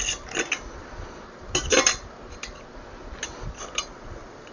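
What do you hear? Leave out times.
Scattered clinks and taps of kitchen utensils against a stainless steel stockpot, a metal canning funnel and a glass mason jar as apple pie filling is ladled into the jar and the slices are pushed into place.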